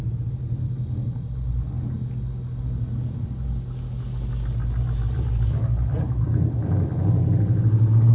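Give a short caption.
Two Fox-body Ford Mustangs, a turbocharged four-cylinder SVO and an LX, running at low speed as they drive off.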